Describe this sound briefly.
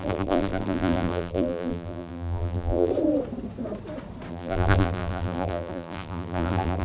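A flock of domestic pigeons cooing together, a continuous low chorus of overlapping coos. A handful of short, sharp clatters break in at intervals.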